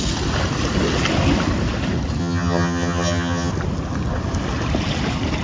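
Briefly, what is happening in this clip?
Steady rush of wind and water with wind buffeting the microphone.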